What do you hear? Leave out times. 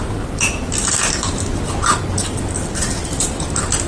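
Biting and chewing crisp fried chicken.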